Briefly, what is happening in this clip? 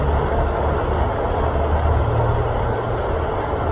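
Steady rush of wind over the microphone of a moving bicycle, with its tyres rolling on an asphalt path and uneven low buffeting throughout.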